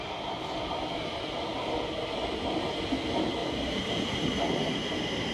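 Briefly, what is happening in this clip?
Stockholm metro train pulling in along the platform and slowing: an electric whine that falls steadily in pitch as it brakes, over steady high-pitched wheel squeal.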